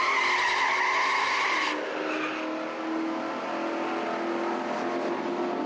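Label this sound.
race car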